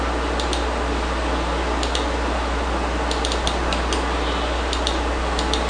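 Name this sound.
computer mouse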